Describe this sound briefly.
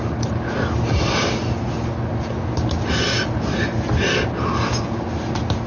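Steady low electrical hum under short hiss-like noises of breath and of hands and clothing moving, as a person gestures with their hands without speaking.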